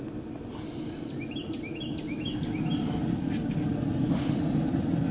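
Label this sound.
songbird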